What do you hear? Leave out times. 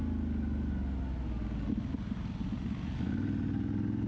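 ATV engine running under changing throttle, its pitch dipping and rising again a few times as the rider eases off and accelerates.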